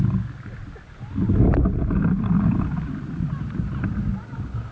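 Jets of water spraying and splashing onto the camera's waterproof housing, heard as a muffled low rumble in bursts, the longest from about one and a half seconds in until past four seconds.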